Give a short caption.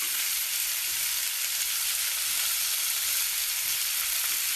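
Onions and ground spices frying in oil in a steel wok, a steady high sizzle.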